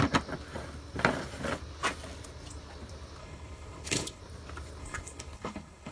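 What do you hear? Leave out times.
Chicken feed being scattered and scooped from a plastic jug, with chickens pecking at it: a scatter of sharp clicks and patters.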